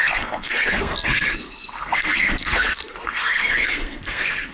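Water splashing and knocking around a kayak while a hooked bass is played, with repeated high squeaky chirps and sharp clicks throughout.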